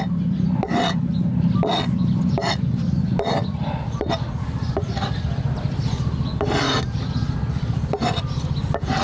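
Irregular rasping, scraping strokes, some short and some drawn out for about half a second, over a steady low hum.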